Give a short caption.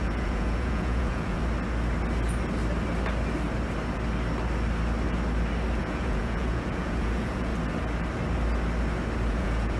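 GV-E400 series diesel-electric railcar running steadily, heard from inside the passenger car: the diesel engine's even drone over the rumble of wheels on rail.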